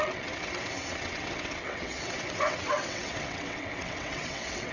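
Impact wrench running on the crankshaft nut of a motorcycle engine, tightening it: a steady hiss, with three short squeaks about a quarter second, two and a half and three seconds in.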